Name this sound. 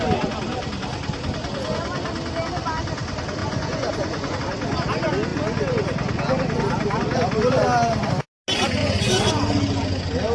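voices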